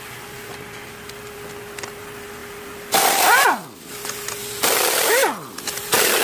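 Ingersoll Rand air impact wrench breaking loose 15 mm cylinder-head bolts on a 5.7 Hemi: three short bursts, each with a falling whine, about 3, 5 and 6 seconds in.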